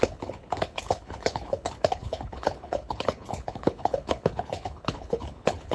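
Horses' hooves clip-clopping on a wet tarmac lane: several horses together, giving an uneven run of sharp hoof strikes several times a second.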